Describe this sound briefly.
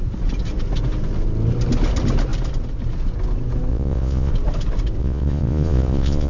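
In-cabin sound of a 2024 Chevrolet Colorado ZR2 Bison driven fast over a rough desert dirt trail.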